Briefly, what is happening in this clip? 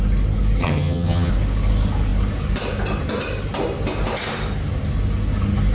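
Hand-washing dishes at a sink: ceramic plates and bowls clinking and clattering against each other and a stainless steel basin, over and over, with tap water running into a bowl.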